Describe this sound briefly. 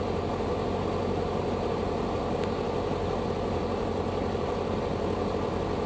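Steady cabin drone of a Beechcraft Sundowner's four-cylinder Lycoming engine and propeller at set approach power, heard from inside the cockpit on approach to landing.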